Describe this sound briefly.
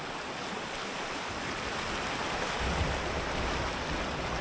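Rushing whitewater of a shallow, rocky creek rapid as a kayak runs through it: a steady loud rush.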